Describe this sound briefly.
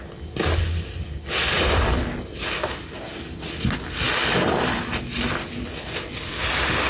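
Soap-soaked sponge squeezed by hand in a tub of suds.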